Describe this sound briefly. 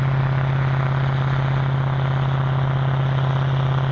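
Big articulated four-wheel-drive tractor's diesel engine running steadily under load, a loud, even drone.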